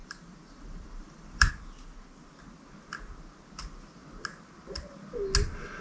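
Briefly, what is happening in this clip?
Hobby-knife blade scraping and trimming at the glued camera mount, giving about nine short sharp clicks at uneven intervals.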